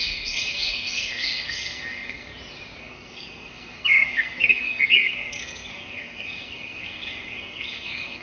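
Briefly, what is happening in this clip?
House sparrows chirping.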